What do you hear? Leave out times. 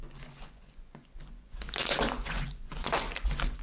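Glitter-filled clear slime being stretched, folded and squeezed by hands.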